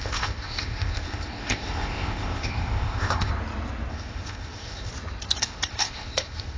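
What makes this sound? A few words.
hand tools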